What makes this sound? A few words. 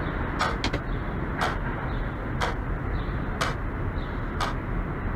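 clock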